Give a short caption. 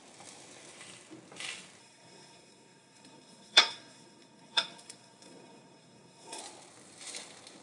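Cheese omelette sizzling faintly in a frying pan, with scattered scrapes and taps of a utensil against the pan.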